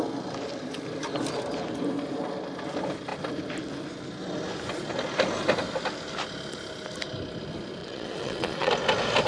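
Tata Safari Storme's diesel engine working under load as the SUV crawls through deep ruts of loose sandy soil, with louder, crackly spells about halfway and again near the end.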